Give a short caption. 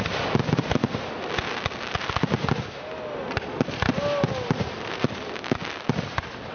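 Fireworks display in a dense barrage: a continuous rapid run of bangs over steady crackling from fan-shaped volleys of comets and bursting shells.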